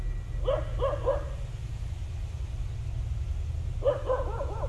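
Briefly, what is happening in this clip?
Dogs barking in short bursts.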